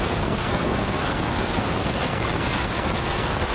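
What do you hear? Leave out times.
Steady wind rushing over the microphone of a wing-mounted camera on a weight-shift microlight trike in cruising flight, with the trike's pusher engine and propeller running evenly underneath. The level holds unchanged throughout.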